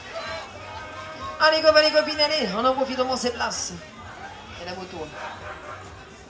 St-Omer (Pas-de-Calais)
Ducasse - fête foraine
ambiance - extrait 2 - fin d'après-midi
Fostex FR2 + AudioTechnica BP425
France métropolitaine, France, 27 February 2022